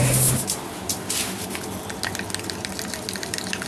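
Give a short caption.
A thin stirrer mixing thick acrylic paint in a small plastic cup.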